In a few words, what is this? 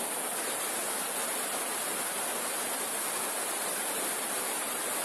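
waterfall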